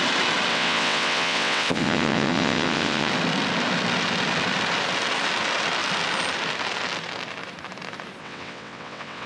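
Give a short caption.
Aerial fireworks shells bursting in a dense, continuous barrage: overlapping booms over a steady hiss and crackle of burning stars. The barrage thins briefly late on.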